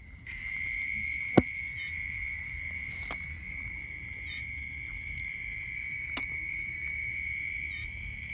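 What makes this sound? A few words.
frog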